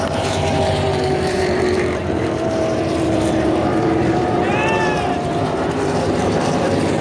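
NASCAR Cup stock cars' V8 engines running past the frontstretch in a steady, continuous drone.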